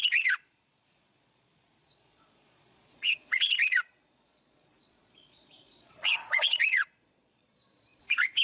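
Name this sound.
bulbul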